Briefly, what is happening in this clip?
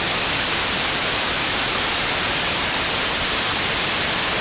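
Steady, unbroken hiss of static-like white noise, brightest in the high end, holding one level throughout.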